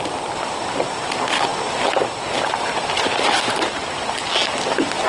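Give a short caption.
Tree-climbing gear in use: irregular knocks, clinks and scrapes as a climbing stick, rope and boots work against the tree trunk.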